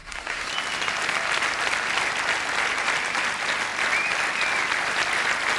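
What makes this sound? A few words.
applause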